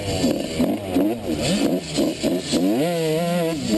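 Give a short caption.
2003 Suzuki RM125's 125 cc two-stroke single engine revving up and down repeatedly as the throttle is worked around the track.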